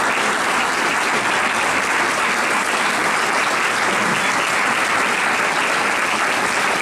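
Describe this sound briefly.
Sustained applause from a large seated audience, steady and even throughout, as a talk ends.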